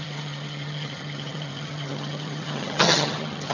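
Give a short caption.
Eurocopter AS355 TwinStar twin-turbine helicopter running steadily with a constant hum.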